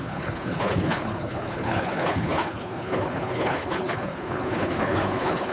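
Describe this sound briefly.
Twisted Cyclone roller coaster train running on its track: a steady rumble with scattered sharp clacks.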